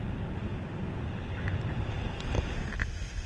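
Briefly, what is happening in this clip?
Wind noise from the airflow buffeting the camera microphone of a paraglider in flight, a steady low rumble.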